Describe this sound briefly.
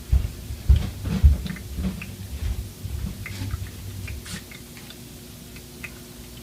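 Homemade Heron's fountain running, its small jet of water trickling and dripping into the plastic top basin as faint scattered ticks.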